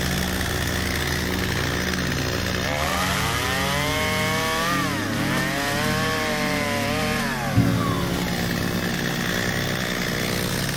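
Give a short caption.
Stihl MS250 two-stroke chainsaw limbing a fallen tree. It runs steadily and revs up and falls back several times as it cuts through the branches.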